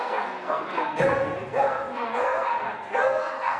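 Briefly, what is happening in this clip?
Dog barking and yipping in quick repeated calls throughout, mixed with people's voices.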